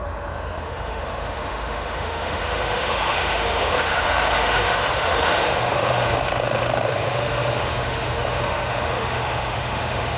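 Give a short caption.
Airbus H145-family twin-turbine helicopter hovering close by: steady rotor blade noise and turbine whine.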